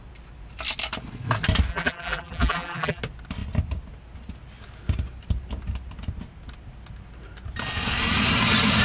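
Scattered light clicks and knocks of a cordless drill and screw being handled against the box, then about eight seconds in a Kobalt cordless drill starts and runs steadily, driving a mounting screw.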